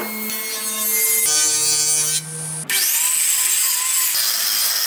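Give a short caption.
Power saws cutting plywood in short edited clips: first the steady whine of a running table saw.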